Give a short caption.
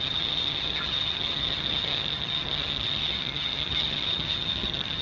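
A steady, high-pitched chorus of cicadas.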